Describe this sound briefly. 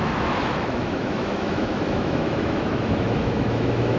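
Steady tyre and wind noise of a car driving.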